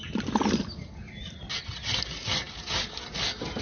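A knife cutting cucumbers in quick, even rasping strokes, about four a second, which begin a little before halfway through, with fainter rubbing before them.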